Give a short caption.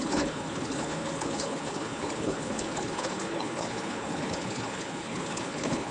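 Underwater sound inside a wire crab trap: a steady hum under scattered clicks and scrapes, with small clusters of sharp ticks from crab shells and legs knocking against the trap mesh and camera as the crabs crowd over the bait.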